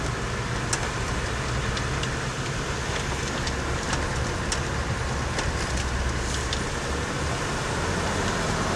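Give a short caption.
Car driving on a road, heard from inside: a steady low rumble of engine and tyres.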